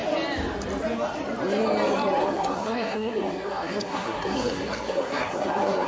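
Background chatter of several people talking at once in a busy restaurant dining room, with a dull low bump about half a second in.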